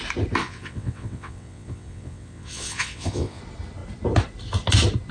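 Light handling of paper on a tabletop: a brief rustle as a planner page slides around, and scattered sharp taps and clicks of fingers and nails pressing a washi-tape sticker strip onto the page, the loudest a little past four and a half seconds in.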